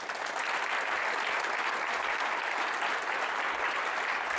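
Audience applauding, a dense steady clatter of many hands clapping that breaks out at once.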